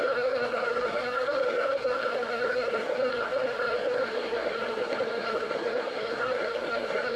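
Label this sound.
espresso machine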